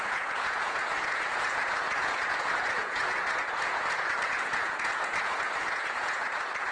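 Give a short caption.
Audience applauding.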